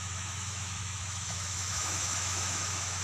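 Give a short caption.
A steady, unchanging low mechanical hum with a thin, steady whine above it.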